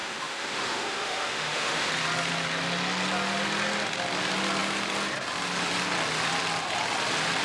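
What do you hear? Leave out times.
Several V8 demolition-derby cars' engines revving hard, pitch rising and falling over and over as the cars ram and push against each other, with occasional knocks of metal hitting metal.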